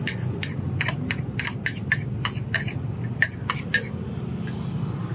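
Metal spoon clinking and scraping against a plastic plate while scooping up fried rice: a quick, irregular run of clicks that stops about three and a half seconds in.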